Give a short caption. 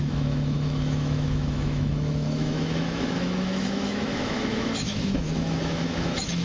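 2004 Subaru WRX's turbocharged flat-four engine heard from inside the cabin at speed on track, its pitch rising and falling in long sweeps as the car accelerates and slows.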